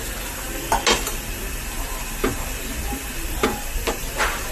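Wooden spatula knocking against steel cookware while stirring a thick curry in a kadhai: one sharp click about a second in, then a few fainter taps spread over the next few seconds.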